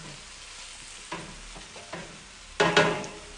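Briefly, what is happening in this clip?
Chicken and vegetables sizzling in a hot steel wok as they are stir-fried, with a steady hiss and short scrapes and knocks of the stirring utensil against the wok.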